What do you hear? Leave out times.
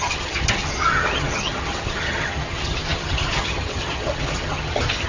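Caged budgerigars chirping and chattering softly.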